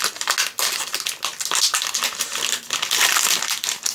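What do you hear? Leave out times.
Chocolate block wrapper crinkling and tearing as it is unwrapped by hand, in irregular bursts of rustling and crackling.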